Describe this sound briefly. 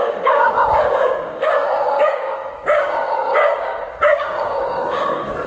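Dogs barking and yelping in alarm at a stuffed toy tiger being pulled toward them.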